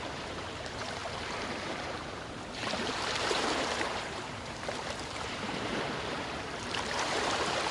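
Steady rushing of flowing water, swelling a little about three seconds in and again near the end.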